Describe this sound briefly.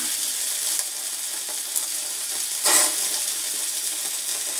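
Meat sizzling on a small gas-fired grill with the burner hissing.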